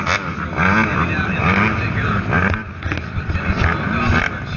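Several ATV engines nearby, with repeated short revs whose pitch climbs and drops, over a steady engine din and crowd voices.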